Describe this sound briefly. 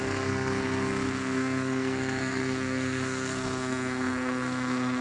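International tractor's diesel engine running flat out under full load as it pulls a weighted sled.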